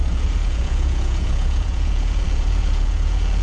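Ford Model T's four-cylinder engine running steadily as the open car drives along, with a strong low rumble.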